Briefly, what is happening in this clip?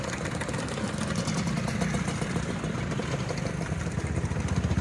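A procession of motor scooters riding past one after another, their small engines running at low speed, the sound swelling and easing as each one passes.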